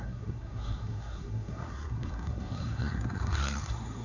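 A low, steady background rumble, with a faint rustle near the end.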